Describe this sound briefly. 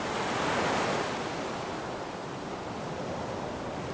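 Strong tropical wind with small waves washing onto a sandy beach, in a continuous rush.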